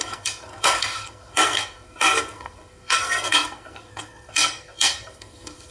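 A metal spoon scraping and tapping against a ceramic plate as pomegranate seeds are pushed off into a bowl: about ten sharp, quick strokes, then quiet for the last second or so.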